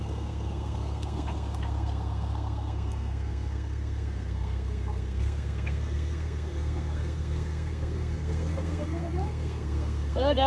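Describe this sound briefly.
A heavy machine's engine running steadily, a low even rumble.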